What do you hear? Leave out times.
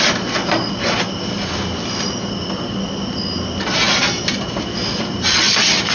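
A metal pizza turning peel scraping and rubbing against the stone floor of an Ooni Koda pizza oven as the pizza is lifted and turned, in three spells of scraping with a couple of short knocks between. A steady faint hum runs underneath.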